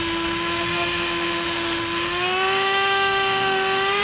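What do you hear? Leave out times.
Honda CBR600F4 inline-four engine held at high revs.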